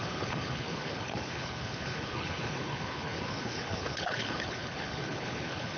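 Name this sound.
insects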